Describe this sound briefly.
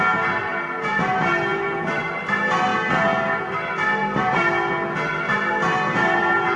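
Several large bronze church bells rung by hand and swung right over in their frame, heard close up from inside the belfry. Their strokes overlap in a dense, continuous peal of many ringing tones.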